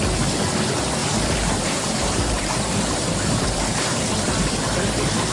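A mountain stream running high after heavy rain, rushing steadily close by in an even, unbroken hiss of water.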